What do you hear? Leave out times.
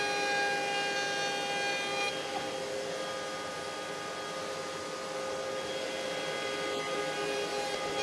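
Table-mounted Bosch POF 1400 ACE router spinning a flush-trim bit at a steady whine.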